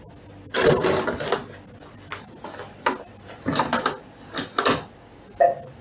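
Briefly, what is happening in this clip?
A cat moving about inside a cardboard box, the cardboard scraping and rustling in irregular short bursts with a few sharp knocks.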